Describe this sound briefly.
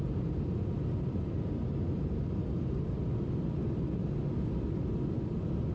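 Steady cabin rumble inside a Boeing 717-200 in flight: its rear-mounted Rolls-Royce BR715 engines and the airflow past the fuselage, with a faint steady hum on top.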